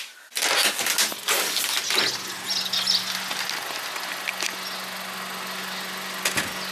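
Rustling and knocks of people settling into a car, then the car's engine idling steadily, with a few light clicks.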